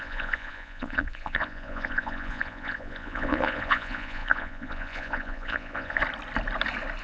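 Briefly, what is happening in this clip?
Sea water lapping, gurgling and slapping against a sea kayak's hull as it is paddled through chop, with many short irregular splashes.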